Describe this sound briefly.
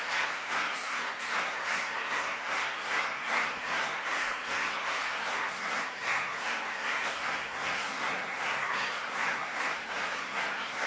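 Concert audience applauding a piano recital.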